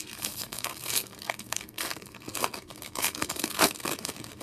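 Foil wrapper of a Topps baseball card pack crinkling and tearing as it is ripped open and peeled back from the cards, a run of irregular crackles with the loudest a little before the end.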